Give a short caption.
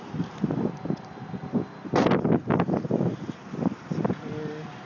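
A 1995 Mazda Miata's 1.8-litre four-cylinder engine idling steadily.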